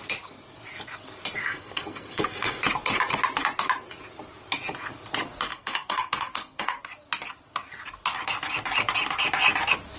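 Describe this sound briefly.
Metal spoon stirring a thick seasoning paste in a ceramic bowl, clinking against the sides in runs of quick taps.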